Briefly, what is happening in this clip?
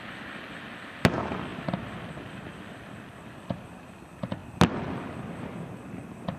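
Aerial fireworks shells bursting.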